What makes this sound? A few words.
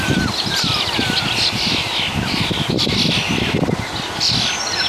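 bird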